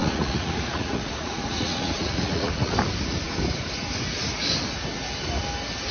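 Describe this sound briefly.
Jet airliner noise on an airport apron.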